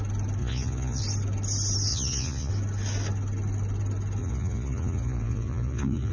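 Steady low electrical hum of an electric salamander grill heating a plate of potatoes with cheese. A short click about five and a half seconds in as its control dial is turned, and another click near the end.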